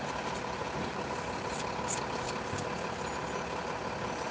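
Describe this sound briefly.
Steady street traffic and an idling car heard from inside the car's cabin while it waits at an intersection, with a few faint ticks.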